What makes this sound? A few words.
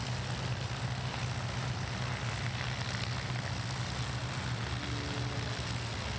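aircraft engine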